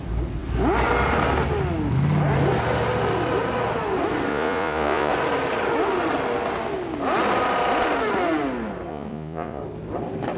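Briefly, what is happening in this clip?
Performance engines revving hard over and over, each rev climbing to about the same top and dropping back, sometimes held briefly at high revs.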